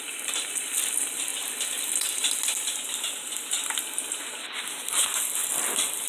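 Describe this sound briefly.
Floured fish fillet frying in hot oil: a steady sizzle that sets in suddenly as the fillet goes into the oil, with scattered sharp crackles and pops.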